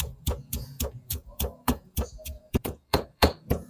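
Stone pestle pounding garlic and salt in a stone mortar, a steady run of about four thuds a second, while making a curry paste.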